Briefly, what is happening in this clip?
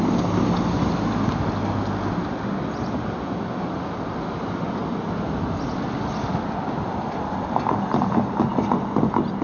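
Train running past, its rumble slowly fading.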